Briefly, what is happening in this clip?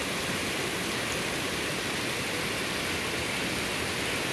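Muddy stream in flood after the first heavy rain, rushing and churning over its bed: a loud, steady rush of turbulent water.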